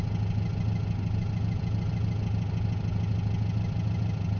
Soundscapes > Other
Moteur coccinelle - old car motor driving
Moteur de vieille voiture (coccinelle), Zoom H4 XY